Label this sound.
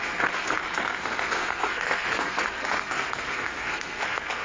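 applause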